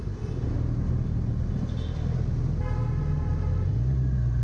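Kawasaki Z1000's inline-four engine running with a rumble of road and wind while riding. A vehicle horn sounds once, briefly, about three seconds in.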